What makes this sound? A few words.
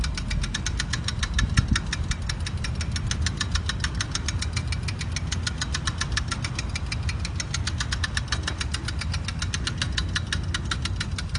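winch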